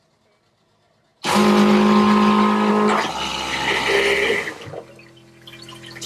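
Jabsco electric marine toilet's pump motor switching on about one and a half seconds in, whining loudly with water rushing through it for about three seconds, then dropping to a quieter steady hum.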